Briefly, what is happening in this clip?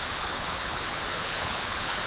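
Onboard sound of a Phantom FX61 flying wing in flight: a steady rush of air over the airframe and camera, with the whine of its electric motor and pusher propeller. The motor's pitch drifts.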